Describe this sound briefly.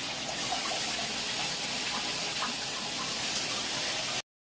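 Shower running into a bathtub, a steady hiss of spray.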